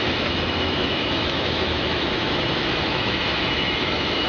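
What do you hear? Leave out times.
Steady jet engine noise from taxiing airliners: an even rush with a faint high turbine whine.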